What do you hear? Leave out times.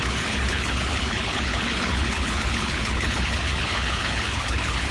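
Model train of flatcars loaded with highway trailers rolling past on track: a steady rattle of small metal wheels on rail with many fine clicks and a low rumble underneath.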